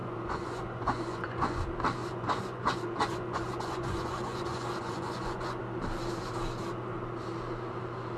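A flat bristle paintbrush scrubbing and dabbing paint onto a canvas in a quick run of about eight short strokes, from about a second in to about three and a half seconds, over a steady low hum.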